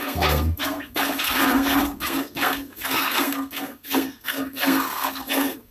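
Brown Swiss cow being hand-milked: short spurts of milk squirting into a stainless steel pot, about two to three squirts a second, with a brief pause near the end. The udder is nearly emptied, so this is the last of the milking.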